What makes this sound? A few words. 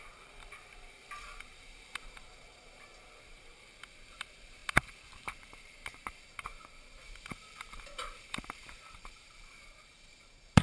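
carabiners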